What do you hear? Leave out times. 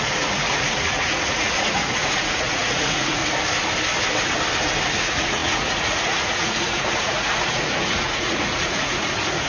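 Thin waterfall pouring down a rock wall and splashing into a pool: a steady, even rush of falling water.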